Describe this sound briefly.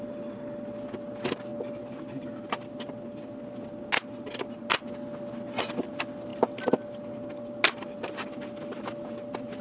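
Nails being driven into plywood shelf pieces during glue-up: sharp single clicks at irregular intervals, some in quick pairs, over a steady hum.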